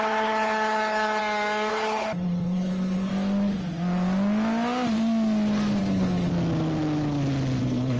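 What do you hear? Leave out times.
Racing motorcycle engines at high revs, one after another: a Honda 600 sportbike's engine rising and falling in pitch.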